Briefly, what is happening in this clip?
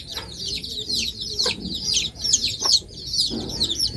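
Many small birds chirping continuously, a dense chorus of short, high, downward-sliding peeps with no pause.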